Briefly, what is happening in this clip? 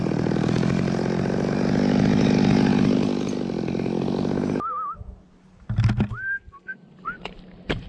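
Top-handle chainsaw running in a tree, revved up and let fall back again and again while cutting limbs.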